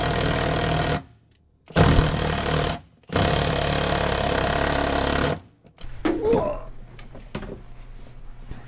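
Cordless impact driver hammering on the front seat's mounting bolts in three bursts of a second to a few seconds each, with short pauses between them. From about five and a half seconds in come lighter clunks and rattles as the loosened seat is lifted and moved.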